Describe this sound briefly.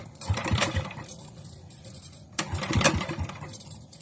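Old portable generator's engine being cold-started by its pull cord.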